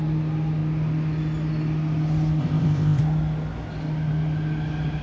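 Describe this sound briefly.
JR West 223 series electric commuter train pulling out of the station with a steady low hum and the rumble of wheels on rails.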